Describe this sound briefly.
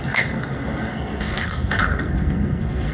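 Eggs being cracked and their shells pulled apart over a bowl: a few sharp cracks and clicks.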